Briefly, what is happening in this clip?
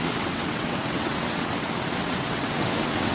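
Gullfoss waterfall on the Hvítá river: a steady, loud rush of whitewater pouring over the falls and churning below.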